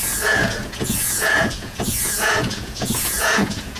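A man panting and grunting hard in a fast, even rhythm, about two breaths a second, in time with his leg strokes against an upright rowing machine's hydraulic shock during an all-out Tabata sprint.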